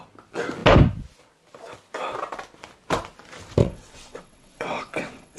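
A single heavy thud from a large hardcover book about half a second in, followed by scattered indistinct speech.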